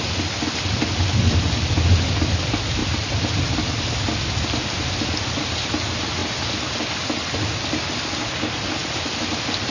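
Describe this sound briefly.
Heavy rain pouring steadily onto waterlogged ground, puddles and plants.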